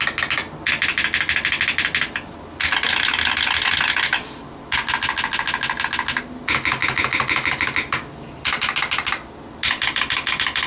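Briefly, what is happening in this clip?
Geonworks Glare 65 mechanical keyboard with BSUN BCP switches, a carbon fibre plate and GMK Striker R2 keycaps, typed on fast.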